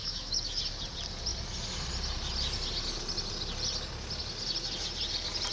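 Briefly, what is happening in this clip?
A busy, continuous chorus of small birds chirping in quick, high calls, over a steady low rumble.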